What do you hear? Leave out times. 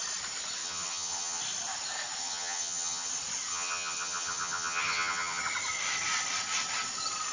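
Forest birdsong: scattered short chirps and whistles.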